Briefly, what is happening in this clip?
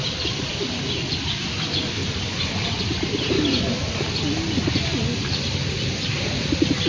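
Feral rock pigeons cooing over and over, several birds calling on top of one another, with small birds chirping faintly higher up.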